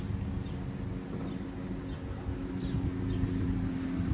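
Parked minivan's engine idling with a steady low hum, and faint short bird chirps now and then.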